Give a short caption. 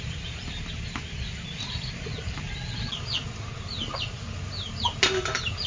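Chickens clucking.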